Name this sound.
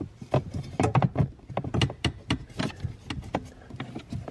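heater core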